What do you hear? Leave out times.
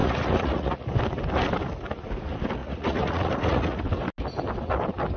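Strong wind buffeting the microphone in gusts that rise and fall, with two brief dropouts.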